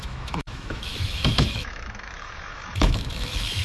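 BMX bike rolling over skatepark concrete with wind rumbling on the microphone, and a loud, sudden thump about three seconds in as the bike hits the ramp during the trick.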